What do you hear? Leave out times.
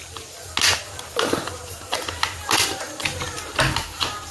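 Flathead screwdriver tip clicking and scraping against a plastic wall-switch cover as it is levered in the cover's small slot to pop it off: scattered sharp clicks.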